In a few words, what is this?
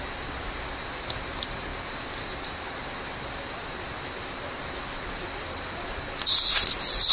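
background noise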